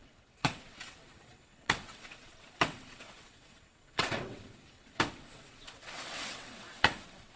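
A blade chopping into a tree trunk: six sharp, woody strikes at uneven intervals of about a second, one of them a quick double hit.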